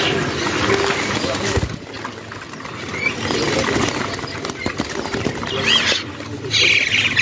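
Zebra doves fluttering and flapping their wings in a wire cage as one is caught by hand, with short bird chirps near the end and voices in the background.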